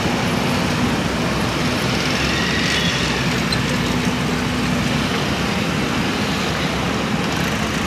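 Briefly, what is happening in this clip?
Komatsu tracked hydraulic excavator's diesel engine running steadily under load while it moves a concrete culvert pipe.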